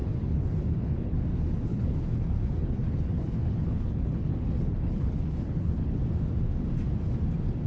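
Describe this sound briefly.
Airbus A350-900 jet engines at takeoff power, heard from inside the passenger cabin during the takeoff run.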